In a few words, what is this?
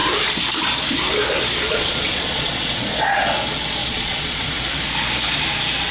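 water tap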